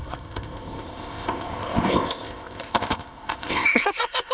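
Stunt scooter wheels rolling over rough, grainy concrete, a low rumble that swells about halfway through as the rider comes up the bank. Near the end the rolling stops and a man's voice calls out briefly.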